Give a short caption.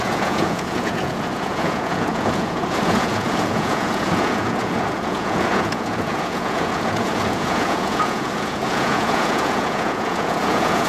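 Heavy wind-driven thunderstorm rain lashing a vehicle's windscreen and body, heard from inside the vehicle as a dense, steady hiss. Strong storm wind is ripping through.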